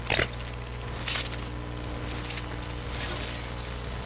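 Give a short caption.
A steady low electrical hum under a constant hiss.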